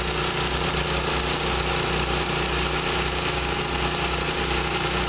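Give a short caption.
John Deere backhoe loader's diesel engine running steadily and loudly close by while it tows a loaded boat trailer up the ramp.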